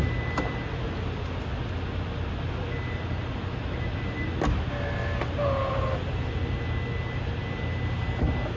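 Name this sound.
hum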